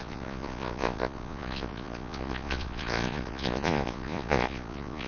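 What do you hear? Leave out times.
A serrated bread knife sawing through a crusty baguette sandwich.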